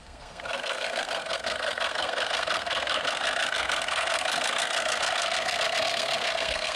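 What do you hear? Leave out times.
Manual push reel lawn mower being pushed across the lawn: its spinning reel blades make a steady whirring with rapid, even clicking as they cut the grass.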